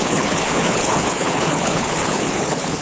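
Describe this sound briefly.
Shallow, clear stream flowing steadily over stones and small riffles.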